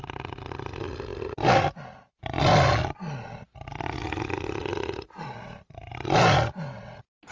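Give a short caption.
Jaguar roaring over and over, in a string of spliced recordings that cut in and out abruptly with short silent gaps between them.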